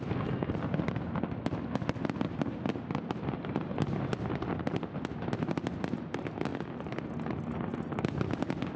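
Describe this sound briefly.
Fireworks display.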